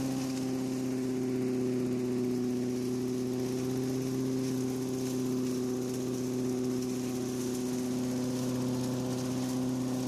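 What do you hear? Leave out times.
Push lawnmower's small engine running steadily, spinning an impeller fitted in place of the blade inside a shroud, so the mower works as a centrifugal leaf blower pushing air out of a side chute. The engine's steady hum holds an even pitch with only slight wavering.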